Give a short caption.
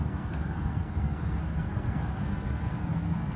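Cabin noise on the upper deck of a Wright StreetDeck double-decker bus cruising at motorway speed: a steady low drone of engine, drivetrain and tyre noise, with a faint high whine.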